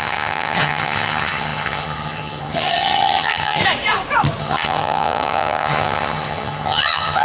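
Beach volleyball rally: a handful of dull slaps of hands and arms on the ball, one just after the start, one about half a second in and more in the second half, over a steady crowd murmur. High shouted calls from the players come twice, a little before the middle and near the end.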